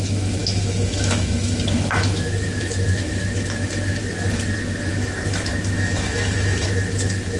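Cauliflower and tuna balls frying in shallow oil in a pan: a faint sizzle with scattered small crackles. A sharp click about two seconds in as the tongs knock against the pan while lifting the balls out.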